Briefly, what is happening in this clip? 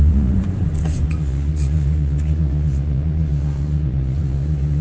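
Seatbelt clicks and rustling in the cab.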